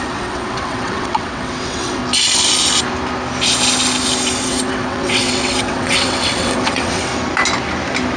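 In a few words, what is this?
spray can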